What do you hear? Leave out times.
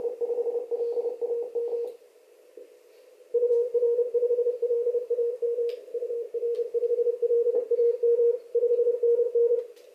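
Morse code (CW) signals on an amateur radio receiver, heard through a narrow CW filter: fast on-off keyed tones at nearly one pitch, from several stations in turn, over a hiss of band noise.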